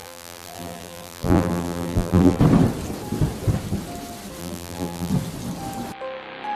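Steady rain with a sudden crack of thunder about one and a half seconds in that rolls on in several peaks for four or five seconds, then cuts off abruptly near the end.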